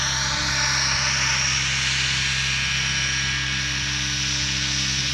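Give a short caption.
Large nitro-powered RC helicopter flying: the small glow engine and rotors run with a steady buzz and a high whine.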